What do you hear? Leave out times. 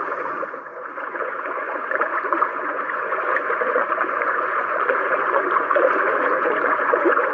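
The projector lamp's built-in nature sounds playing through its own small speaker.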